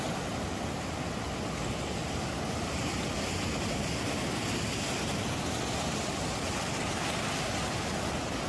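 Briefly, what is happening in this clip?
Ocean surf breaking on a beach.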